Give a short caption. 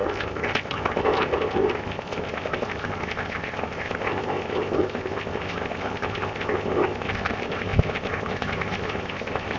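Meat gravy bubbling in a cast-iron cauldron boiled by hot stones.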